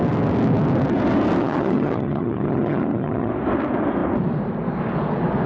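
A fighter jet's engines running loud and steady as it flies overhead, a dense rushing noise that eases slightly about four and a half seconds in.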